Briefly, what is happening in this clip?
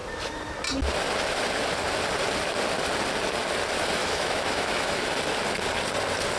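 Chicken broth simmering in an open aluminium pot on a gas burner.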